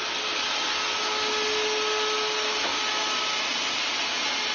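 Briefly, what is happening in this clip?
Electric hand router running steadily while rounding over the edge of a wooden arched window frame.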